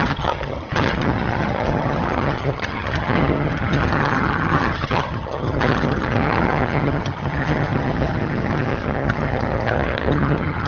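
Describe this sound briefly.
Wind rushing over the microphone of a camera on a mountain bike, over the rumble of knobby tyres rolling fast along the trail. Scattered clicks and rattles from the bike run through it.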